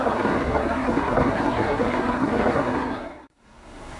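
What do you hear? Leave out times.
Water rushing and splashing along a kayak's hull as it is towed along a river.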